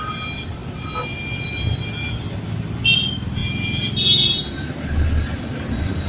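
Street traffic heard through an open window of a moving vehicle: a steady low engine and road rumble that grows louder near the end, with horns honking several times.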